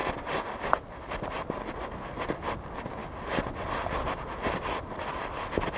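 Footsteps of a person walking at a steady pace, about one step every half second or so, over a murmur of outdoor street noise with wind on the microphone. A brief high squeak or chirp sounds about a second in.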